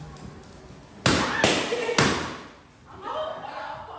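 Three balloons popped in quick succession, three sharp bangs starting a little over a second in, each with a short ring of room echo.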